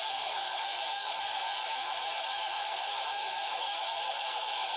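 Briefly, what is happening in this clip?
Starter motor of a 2006 Huskee riding tractor cranking the engine, with a slightly wavering whine.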